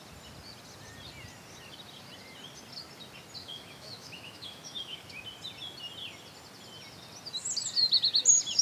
Grange is the largest Neolithic stone circle in Ireland. This recording is on the eastern side of the circle with the microphone facing east. The recording was made under a tree and the loudest bird was sitting above us.